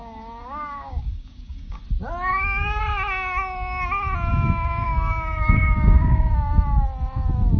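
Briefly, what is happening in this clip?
Tabby cat meowing in long, drawn-out yowls.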